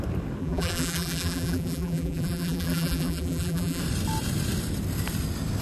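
The fuse of a homemade smoke grenade catching and hissing with small crackles, starting about a second in and fading after about five seconds. A sharp click comes just at the start.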